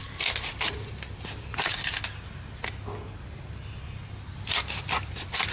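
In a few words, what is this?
fish cutting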